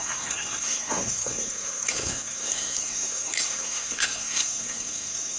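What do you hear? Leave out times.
Steady high-pitched insect chirring, crickets by its sound.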